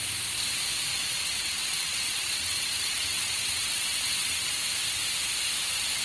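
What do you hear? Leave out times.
Water from a garden hose spraying onto a lawn, a steady hiss.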